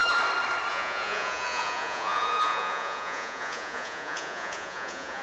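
Spectators in a large hall cheering and shouting after a point. A long high-pitched yell is held for about two seconds at the start, and a second, shorter one follows about two and a half seconds in.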